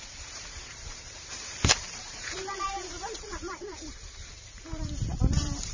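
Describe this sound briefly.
Leaves and stalks of tall millet rustling and brushing past as people walk through the crop, a steady soft crackling hiss.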